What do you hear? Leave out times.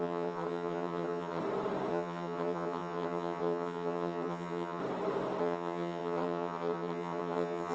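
Air conditioning unit running with a steady hum, with a couple of faint clicks over it.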